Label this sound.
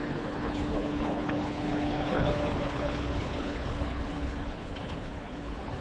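street ambience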